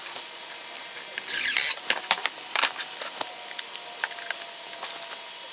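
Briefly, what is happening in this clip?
Wooden frame boards being handled, glued and fitted together on a workbench: a scattered series of short scraping and rustling sounds and light knocks.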